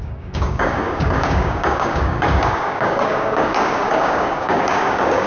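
Table tennis rally: a celluloid ball clicking off the paddles and bouncing on the table, about three sharp pings a second.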